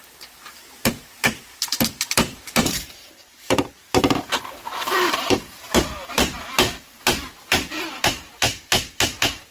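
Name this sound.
knocking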